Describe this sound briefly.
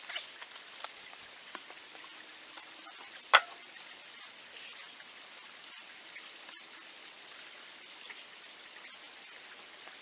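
Scattered crunches and clicks of loose rock shifting underfoot and under bags of concrete mix as they are stacked.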